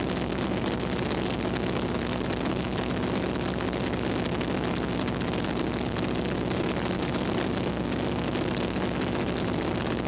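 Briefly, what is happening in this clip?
Vintage biplane's radial engine and propeller running steadily in level cruise flight, a loud, even drone with no change in pitch, mixed with wind rushing over the open cockpit.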